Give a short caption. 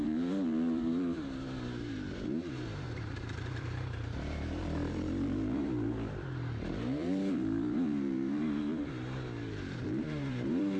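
2023 KTM 450 SX-F single-cylinder four-stroke motocross engine at racing speed, revving up and falling off again and again as the rider works the throttle and gears, heard close up from a helmet-mounted camera.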